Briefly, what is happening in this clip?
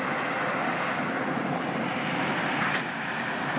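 Heavy machinery running steadily: the diesel engine and hydraulics of a Hitachi Zaxis 160LC excavator digging, beside a McCloskey mobile crusher.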